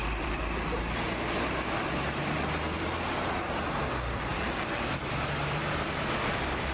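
Steady city traffic noise with buses driving past close by, their engines running with a low rumble under the tyre and road noise.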